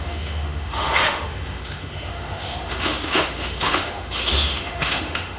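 Close-miked eating sounds: sucking and slurping crab meat out of a leg shell, with the shell clicking and rubbing, in a string of short bursts.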